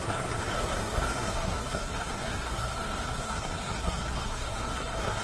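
Steady background hum with a faint high steady tone above it, unchanging throughout, with no clicks or knocks.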